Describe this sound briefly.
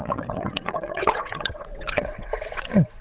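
Muffled underwater rushing and gurgling of a swimmer's kicks and rising air bubbles, heard through a camera's waterproof housing below the surface. It comes in two long loud stretches with a quieter spell between them.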